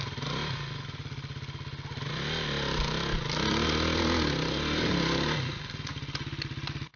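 Enduro dirt bike engine revving up and down in bursts as it climbs over rocks, with a few sharp knocks near the end; the sound cuts off suddenly just before the end.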